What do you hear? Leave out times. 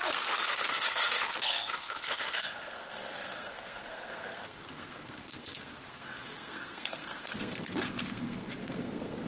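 Scattered clicks and knocks as firewood is handled and set up for a campfire.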